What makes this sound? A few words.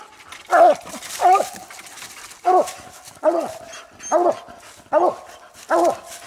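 dog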